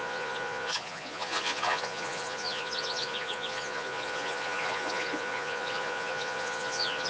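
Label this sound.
stream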